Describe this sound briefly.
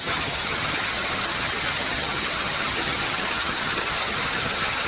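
6.5-inch borewell drilling rig at work.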